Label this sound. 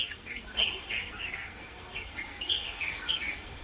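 bird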